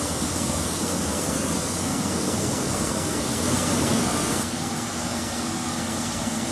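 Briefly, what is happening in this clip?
Steam locomotive D51 498 and its train standing at the platform, giving off a steady mechanical hum: a low drone with a few faint steady tones over a hiss.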